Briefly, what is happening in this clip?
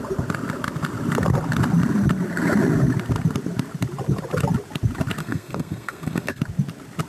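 Water noise picked up by an underwater camera on a landing-net pole: an uneven rush and rumble of moving water, with dense irregular clicks and knocks throughout.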